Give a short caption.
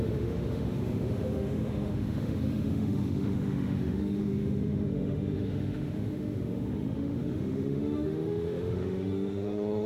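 A group of motorcycles riding past, engines running loud and steady.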